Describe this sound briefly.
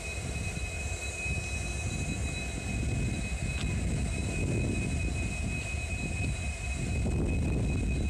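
Diesel locomotive engine running loudly, with a steady high whine over a heavy low rumble, as a freight train of flat wagons rolls past.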